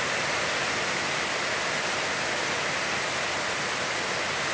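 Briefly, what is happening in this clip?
Heavy, constant rain pouring down, a steady dense hiss that does not let up.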